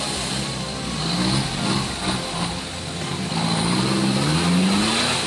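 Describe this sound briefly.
Off-road 4x4's engine revving hard as it is driven through deep mud, rising in pitch in repeated surges.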